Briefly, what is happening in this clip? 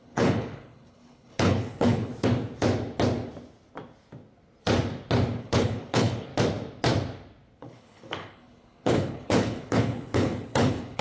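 Mallet striking a wooden block to knock the glued joints of a shaker door frame together.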